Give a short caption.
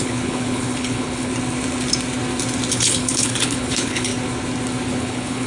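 Diced onion sizzling gently in olive oil in a wok, under a steady low hum.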